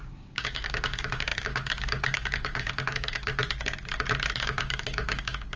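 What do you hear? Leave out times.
Fast, continuous typing on a custom mechanical keyboard: an aluminium Aanzee case with a brass plate, lubed Holy GSUS tactile switches and GMK keycaps. The keystrokes come as a dense run of clicks, with a few brief pauses.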